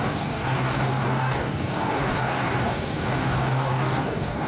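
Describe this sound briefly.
Steady machinery noise from a fiber cement board UV coating line's conveyors.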